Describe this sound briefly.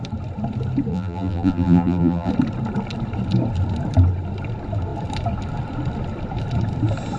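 Underwater ambient sound heard through a diver's camera.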